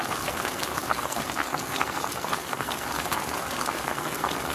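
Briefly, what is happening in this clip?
A pot of green beans, potatoes and ham hock in broth bubbling at a steady boil, with small pops of bubbles breaking at the surface.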